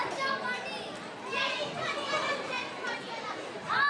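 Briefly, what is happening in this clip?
Many voices of children and other riders chattering and shrieking over one another on a spinning teacup ride.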